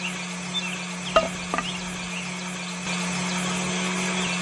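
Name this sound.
table saw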